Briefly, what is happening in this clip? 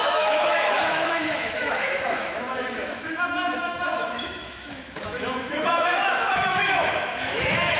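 Balls bouncing and hitting the floor in a large sports hall, amid many overlapping young voices calling and shouting, all echoing in the hall.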